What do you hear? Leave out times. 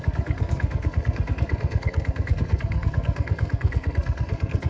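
Small Kubota diesel engine running with a fast, even beat as a donkey engine, belt-driving a hard-to-start Amanco hit-and-miss engine to turn it over.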